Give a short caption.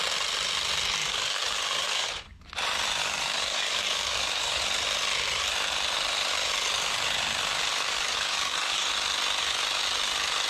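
Handheld power tool running steadily at full speed in two runs.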